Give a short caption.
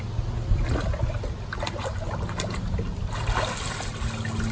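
Lake water splashing and sloshing as a dog wades through the shallows, with irregular louder splashes. A low steady hum runs underneath.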